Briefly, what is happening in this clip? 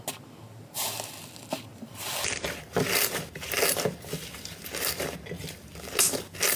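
Hands squeezing and pressing slime, making quick trains of crackling clicks and pops.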